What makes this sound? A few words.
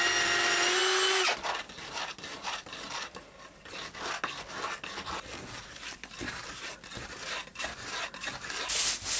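drill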